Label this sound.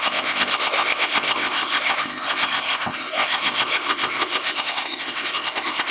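hand mixer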